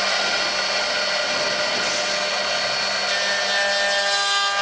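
Eight-spindle four-axis CNC wood router carving wooden blanks: the spindles run with a steady whine of several tones over the hiss of the cutters in the wood. About three seconds in, another set of tones joins in.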